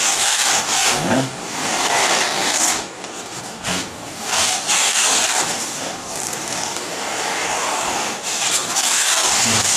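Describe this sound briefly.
Felt-tip marker dragged across a thick foam sponge sheet in a series of short scratchy rubbing strokes while curves are drawn on it.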